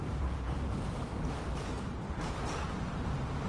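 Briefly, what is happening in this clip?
Tram running along the track, heard from inside the passenger car: a steady rumble of wheels on rails under a low hum.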